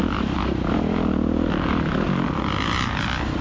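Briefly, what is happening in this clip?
Dirt bike engine running steadily under way on a rough trail, heard from on the bike, with scattered knocks and scrapes from the ride.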